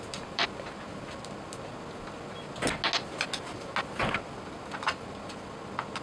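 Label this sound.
screws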